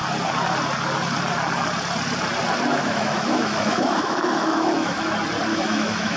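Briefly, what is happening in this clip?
A light aircraft's piston engine running steadily at low power.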